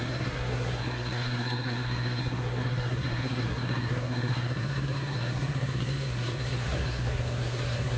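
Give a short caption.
A Metra diesel locomotive and its bilevel commuter coaches passing close by: a steady low engine drone throughout.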